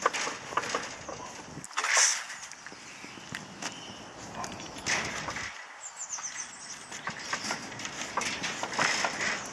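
A puppy's claws scratching and knocking at a wooden gate with wire mesh, in irregular scrapes and taps, with a few louder scuffles about two and a half, five and a half and eight and a half seconds in.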